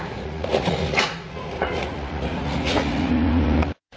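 Metal knocks and clanks from the steel mould of a chalk-making machine as it is worked by hand, over a low steady hum. A steadier grinding tone comes in a little before the end and cuts off suddenly.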